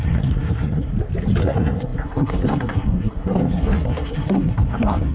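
Wind buffeting the microphone, a steady low rumble, with water slapping against the hull of a fishing boat in short irregular splashes.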